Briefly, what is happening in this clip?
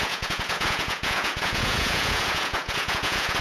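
Strings of firecrackers exploding at close range in a rapid, unbroken barrage of sharp bangs.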